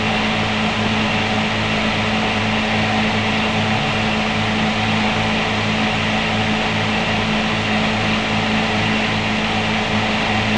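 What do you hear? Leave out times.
Steady low electrical hum with an even hiss over it, unchanging throughout, with no clicks, knocks or machine rhythm.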